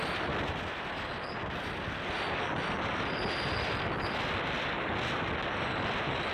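Wind buffeting the camera microphone: a loud, steady rushing noise.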